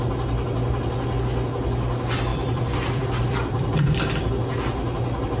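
A Hunter Caicos ceiling fan running with a steady low motor hum; the fan has a bad capacitor. A short knock sounds about three and a half seconds in.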